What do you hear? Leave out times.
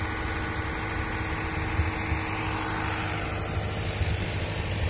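Diesel engines of heavy construction machinery idling steadily with a low hum.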